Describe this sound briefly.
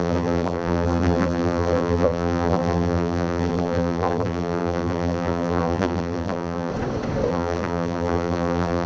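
Heavy rain from a supercell thunderstorm falls steadily, with many sharp drop taps against the window glass.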